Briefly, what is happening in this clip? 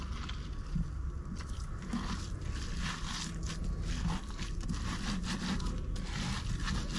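Pomegranate arils being crushed and kneaded by hand in a metal pot to press out their juice, a dense, irregular crackling with wet squishing.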